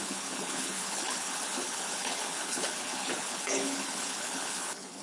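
Triangles of maize-flour nacho dough deep-frying in hot oil, a steady sizzle, while a metal spoon turns them and knocks against the pan a few times. The sizzle drops a little quieter near the end.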